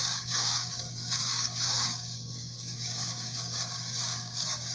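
Plastic-gloved hands kneading soft butter-and-flour dough in a glass bowl: a rhythmic squishing and crinkling of thin plastic gloves with each stroke, over a steady low hum.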